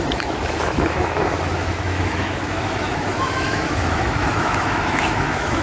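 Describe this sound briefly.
Wind rumbling on the microphone, with voices talking in the background.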